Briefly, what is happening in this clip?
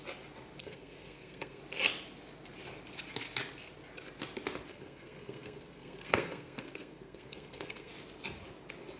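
A cardboard retail box being handled and opened by hand: scattered rustling, scraping and crackling of packaging.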